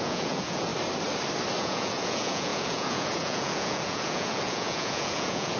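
Steady rush of small surf breaking on a sandy beach, with wind buffeting the microphone.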